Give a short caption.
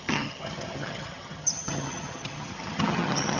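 Futsal ball being kicked on an indoor wooden court.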